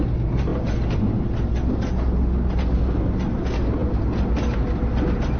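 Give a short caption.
A train moving slowly on rails: a steady low rumble with repeated, irregular clicks and clanks of wheels and couplings.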